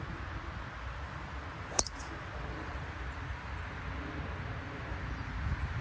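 A golf club striking the ball once, a sharp click with a brief ringing about one and a half seconds in. Wind rumbles on the microphone throughout.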